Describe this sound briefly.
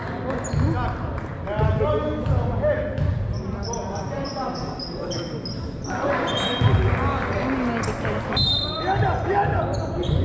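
Basketballs bouncing on a wooden gym floor amid indistinct players' shouts and chatter, echoing in a large sports hall, with short high squeaks now and then.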